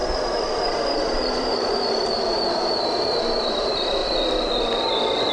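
Bearded seal trill call recorded underwater: a long, warbling tone that slowly falls in pitch, with a lower tone falling alongside it.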